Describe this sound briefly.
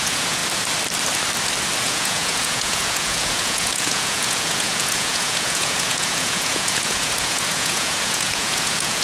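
Steady rain falling, with many scattered drop ticks.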